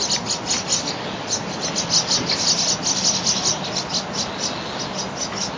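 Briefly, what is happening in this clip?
White-cheeked starling giving harsh, raspy calls.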